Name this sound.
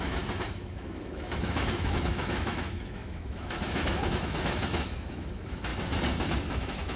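freight train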